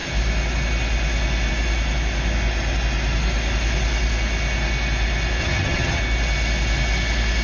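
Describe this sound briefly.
The CF-104D Starfighter's J79 turbojet running steadily during a ground run: a high, even turbine whine over a deep, constant rumble.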